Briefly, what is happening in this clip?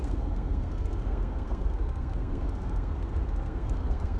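Steady road and engine rumble of a van being driven, heard from inside the cabin.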